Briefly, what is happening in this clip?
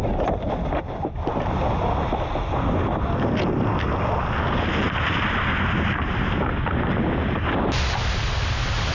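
Wind buffeting the microphone over the rush and spray of water from a cable-towed wakeboard cutting across the lake.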